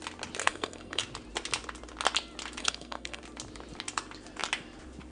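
A foil-laminate MRE drink pouch crinkles as fingers press its top closed, with many small, irregular crackles and clicks.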